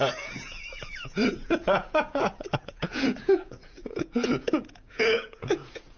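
Men laughing in short, repeated bursts.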